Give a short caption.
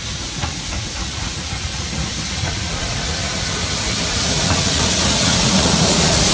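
BR Standard Class 2MT 2-6-0 steam locomotive No. 78018 running light engine, approaching and passing close, growing steadily louder.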